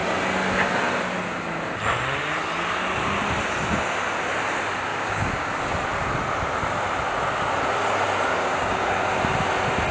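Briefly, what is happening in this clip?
4x4 engines labouring through deep snow, their pitch rising and falling a few times, over a steady rushing noise.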